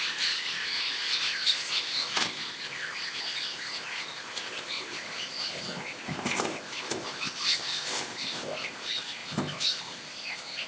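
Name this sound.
birds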